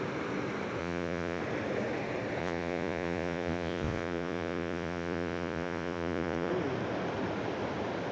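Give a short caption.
Shallow, fast river rushing over boulders in white-water rapids, a steady wash of water noise.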